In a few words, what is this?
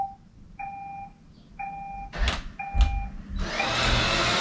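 robot vacuum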